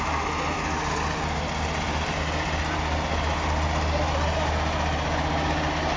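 A train's diesel engine idling steadily, a low, even hum.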